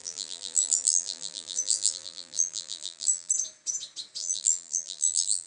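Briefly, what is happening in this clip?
Young European goldfinches begging for food with rapid, high-pitched chirping, non-stop, while being hand-fed.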